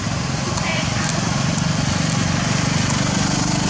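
A motor vehicle's engine running, a low pulsing sound that grows steadily louder as it approaches.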